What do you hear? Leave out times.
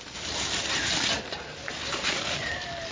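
Shopping wrapped in paper and plastic rustling and crackling, with irregular knocks and clatter as groceries are unloaded and set down.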